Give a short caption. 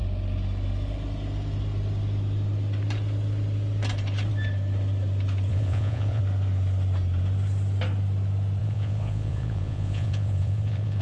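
Kubota mini excavator's diesel engine running steadily as the operator works the boom and lowers the bucket to the ground. A few short metallic knocks and clanks come at scattered moments.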